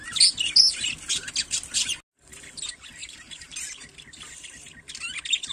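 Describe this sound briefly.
A flock of budgerigars chattering, many quick high chirps and warbles overlapping.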